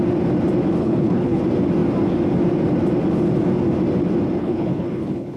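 Steady cabin noise inside a Boeing 737-800 in flight: the drone of its CFM56-7B jet engines and the airflow, with a strong steady hum. It fades out in the last second.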